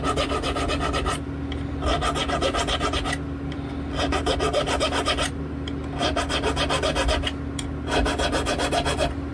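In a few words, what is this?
file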